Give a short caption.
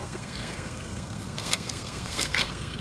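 Battery-powered Mattel Thomas & Friends toy train engine's small electric motor running steadily as it pulls a truck along plastic track, with clicks and rattles from the wheels on the track.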